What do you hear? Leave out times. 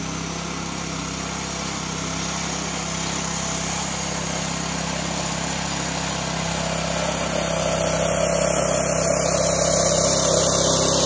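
Predator 212 single-cylinder engine in a small Farmall tractor, running steadily under load as the tractor pulls a trailer of three heavy round hay bales.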